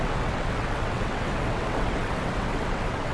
Soundscapes > Nature
Recorded 15:14 03/01/26 A bit before the viewpoint whose promontory separates the waves to the right and left of the cliff. After the first runner passes, a common cicada or grasshopper I can’t identify begins sounding. At the end a couple of runners stop to take photos. Also a sparrow calling now and then. Zoom H5 recorder, track length cut otherwise unedited.